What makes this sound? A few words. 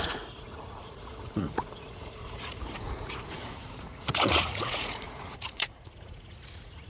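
splash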